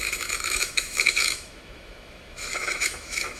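Paper pages of a book being riffled: a rustling run of pages for about two seconds, then a second, shorter run starting about two and a half seconds in.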